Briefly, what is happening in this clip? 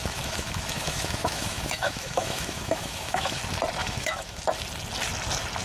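Sliced vegetables frying in a wok-style metal pan over a wood fire, a steady sizzle, with a steel ladle clicking and scraping against the pan as they are stirred.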